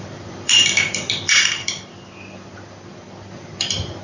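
A spatula knocking and scraping against a nonstick frying pan as a lump of desi ghee is pushed off into it: a quick cluster of clicks and scrapes about a second in, and a few softer knocks near the end.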